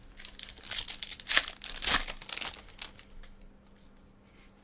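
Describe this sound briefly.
Foil baseball-card pack wrappers crinkling and tearing as they are handled and torn open.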